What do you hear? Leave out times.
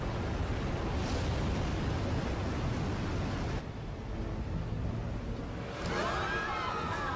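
A loud, rushing roar of wind and deep rumble around a jet airliner.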